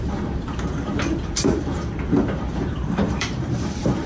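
A handful of light clicks and knocks, about five, the loudest a little under one and a half seconds in, as a clear plastic hose is handled and laid on a tiled floor.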